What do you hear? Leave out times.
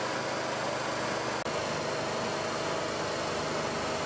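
J.P. Sauer WP311L marine piston air compressor running steadily under power, with a constant mechanical hum and clatter.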